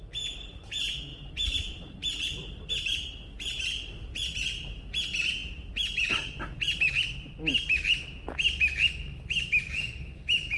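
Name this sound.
animal call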